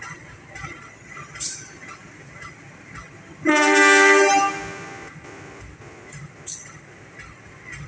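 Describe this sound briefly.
CC203 diesel-electric locomotive passing.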